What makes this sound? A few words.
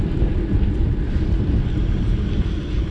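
bicycle wind noise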